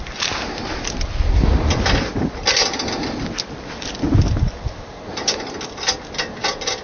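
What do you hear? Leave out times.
Stick welding of stainless-steel rods with a SUZUKID IMAX80 arc welder: the arc crackles in short, irregular bursts of sharp snaps.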